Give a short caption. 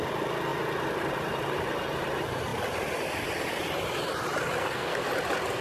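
Motorbike engine running steadily while riding along a road, with an even rush of wind and road noise over a low engine hum.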